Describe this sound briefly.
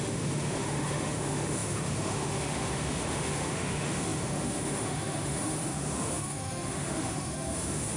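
Diesel locomotive of a long freight train passing close by.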